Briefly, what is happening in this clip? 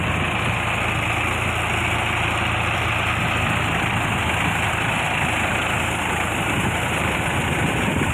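Tractor's diesel engine running steadily under load while its rear rotary tiller churns through wet paddy mud.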